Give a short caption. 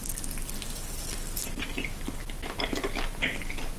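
Close-miked biting and chewing of candy, with scattered sharp clicks and crunches.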